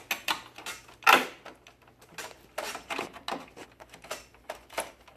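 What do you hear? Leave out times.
Plastic HP laser printer covers clicking and knocking as they are pried and worked loose at their locking tabs with a metal screwdriver and pick. The clicks and taps come irregularly throughout.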